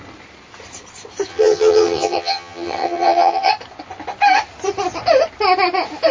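A toddler laughing and babbling in a high voice, beginning about a second in.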